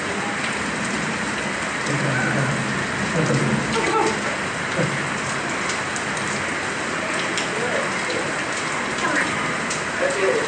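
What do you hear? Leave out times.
Steady rain falling, an even hiss throughout.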